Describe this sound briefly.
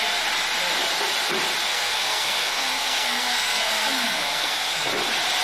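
Hair dryer blowing steadily in a hair salon, drying freshly shampooed hair, with faint voices underneath.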